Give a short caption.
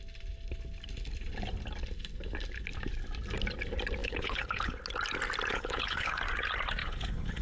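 Underwater sound picked up through an action-camera housing: water rushing and bubbling in irregular surges over a steady low rumble.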